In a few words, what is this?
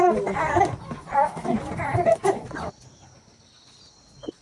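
baby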